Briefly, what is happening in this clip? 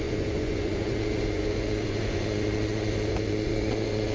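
Suzuki sport bike's engine running steadily at an even cruising speed, heard from the rider's seat over road and wind noise.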